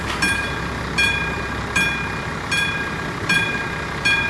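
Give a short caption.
Level-crossing warning bell.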